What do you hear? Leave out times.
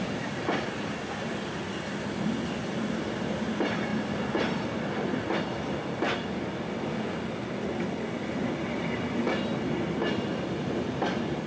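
Steam locomotive No. 85 Merlin hauling Mk2 coaches past at low speed, growing steadily louder as it approaches.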